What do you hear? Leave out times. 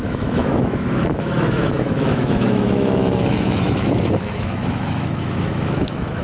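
Single-engine piston propeller plane flying past overhead.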